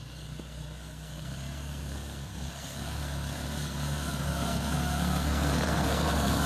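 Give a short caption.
Small youth snowmobile engine running and growing steadily louder as the sled approaches.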